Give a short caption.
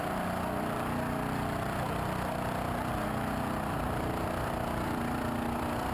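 Small single engine of an old yellow 1050 garden tractor running loud and steady on the pulling track.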